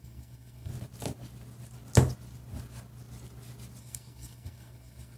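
Small handling noises as test leads, clips and a flat pouch cell are moved about by gloved hands, with a few soft knocks and one sharp click about two seconds in. A steady low hum runs underneath.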